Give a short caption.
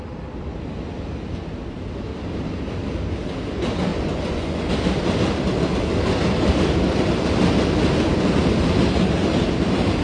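Subway train running on elevated steel track.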